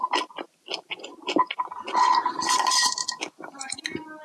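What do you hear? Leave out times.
Close-up chewing of a Cadbury Mini Egg: its hard sugar shell crunching and cracking between the teeth in quick, irregular crunches.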